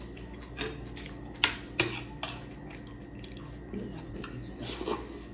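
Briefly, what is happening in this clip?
Spoons clinking and scraping against dinner plates and a glass serving bowl while eating, in scattered short clicks.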